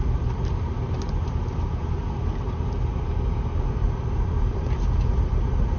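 Steady low rumble heard inside a car driving on a gravel road: tyre and engine noise, with a few faint light ticks.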